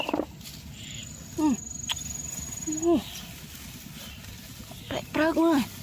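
A woman's voice: a word at the start, two brief vocal sounds in the middle and a short phrase near the end. Under it runs a low steady outdoor rumble and, for about two seconds, a faint thin high-pitched tone with a single click.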